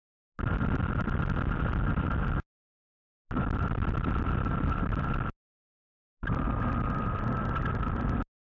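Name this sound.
ATV engine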